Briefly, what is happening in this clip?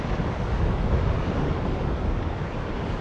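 Sea surf washing and breaking over shoreline rocks, with wind buffeting the microphone, rising and falling gently in loudness.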